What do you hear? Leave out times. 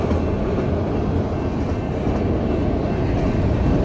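CSX freight train of enclosed autorack cars rolling past, a steady noise of steel wheels running on the rails.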